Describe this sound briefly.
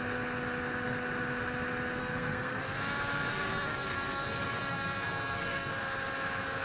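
Dynam Hawk Sky RC airplane's electric motor and propeller whining steadily in flight.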